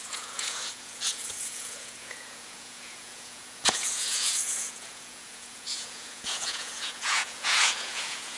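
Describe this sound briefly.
Rustling and crinkling handling noise.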